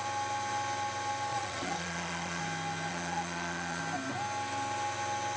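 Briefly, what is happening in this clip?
Pro Light CNC mill cutting a wax block.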